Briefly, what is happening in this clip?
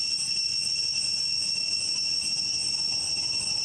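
Cicadas droning steadily at a high pitch, an unbroken buzz that holds two tones.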